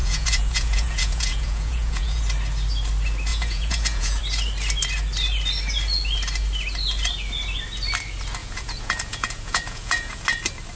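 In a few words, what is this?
birds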